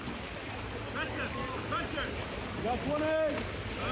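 Steady splashing and churning of water from players swimming in a pool, with scattered shouted calls; the loudest shout comes a little after three seconds in.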